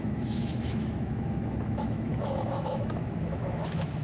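Tesla Cybertruck's electric drive heard from inside the cab while driving slowly: a steady low hum. The driver finds this electric sound louder than in other Teslas and wonders whether it comes from the electric motor.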